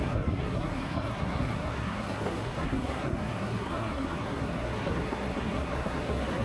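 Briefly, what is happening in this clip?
Wind buffeting an action camera's microphone while riding a Honda Forza 350 scooter, a steady rumble with road and engine noise beneath.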